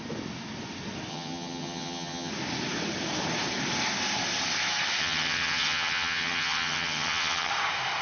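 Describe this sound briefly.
Jet engines of a Spirit Airlines Airbus A320-family airliner spooling up for takeoff.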